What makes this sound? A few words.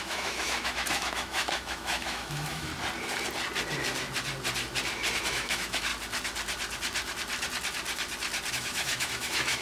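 scrubbing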